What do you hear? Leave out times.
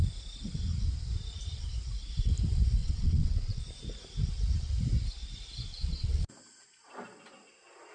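Wooden roof boards being handled and laid on a bamboo frame: scattered knocks and a longer scrape of wood, over a steady chirr of insects.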